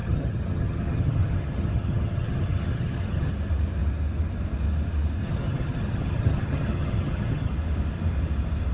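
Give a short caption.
Cabin noise of a small twin-turboprop plane in flight.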